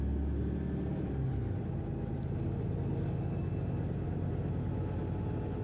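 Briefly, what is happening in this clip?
Mercedes-Benz Citaro (O530) city bus engine running at a standstill.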